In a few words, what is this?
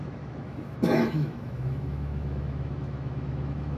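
vehicle engine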